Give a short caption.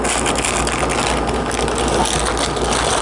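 Clear plastic packaging bag crinkling and rustling as it is handled, a steady run of small irregular crackles.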